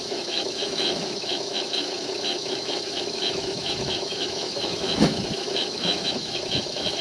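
Old belt-driven drill press running unloaded: a steady motor hum with a light, regular ticking, about three ticks a second. A single sharp metal clink about five seconds in.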